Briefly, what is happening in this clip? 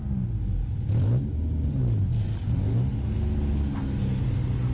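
Racing stock car engines running loud and steady, with about five cars passing close at speed, each pass a falling rush of engine pitch.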